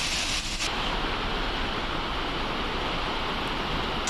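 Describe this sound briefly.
A waterfall in full flow, water crashing steadily down rock steps.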